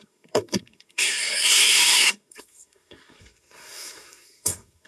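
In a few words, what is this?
power drill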